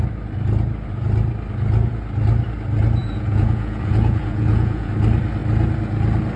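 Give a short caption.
AGCO DT200 light-limited super stock pulling tractor's diesel engine running at low speed.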